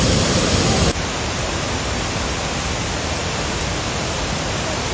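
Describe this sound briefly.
Steady rushing of a waterfall.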